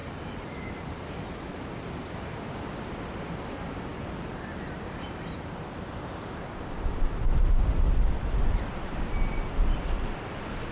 Rinckenhof, Zweibrücken, Deutschland - Sunday Morning
metalabor Wintercamp auf dem Rinckenhof / Zweibrücken